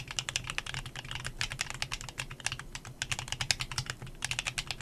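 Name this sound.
mechanical keyboard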